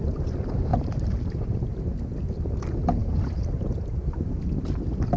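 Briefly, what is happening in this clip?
Wind buffeting the microphone of a canoe's bow-mounted camera on choppy water.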